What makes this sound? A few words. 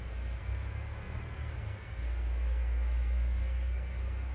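truck engine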